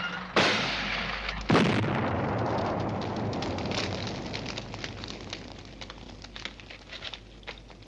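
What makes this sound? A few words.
explosion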